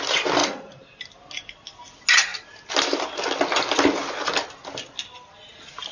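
Clear plastic packaging crinkling as hands rummage through it, with small stainless steel miniature pots and bowls clinking against each other; one sharp clink a little before the middle, and a few light ticks near the end.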